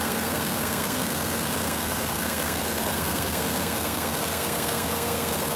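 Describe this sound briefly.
Light aircraft's engine and propeller running steadily in flight, heard loud from inside the cockpit as a constant drone with rushing air noise and no change in power.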